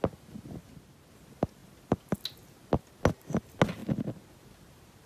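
A run of about eight sharp clicks and knocks, irregularly spaced, with soft rustling between them: a phone being handled and bumped against a microscope eyepiece while it is lined up.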